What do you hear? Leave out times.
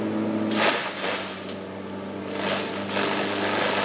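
John Deere 200C excavator's diesel engine running steadily to drive its grinding head, with bursts of crackling and splintering wood as the head chews into a standing red oak trunk.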